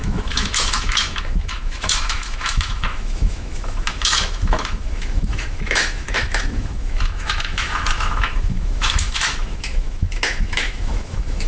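A cat crunching dry kibble, chewing in irregular clusters of crisp crunches, over a steady low hum.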